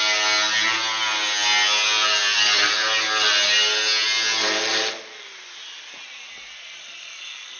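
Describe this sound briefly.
Electric angle grinder with a cut-off wheel cutting through rusty car-fender sheet steel.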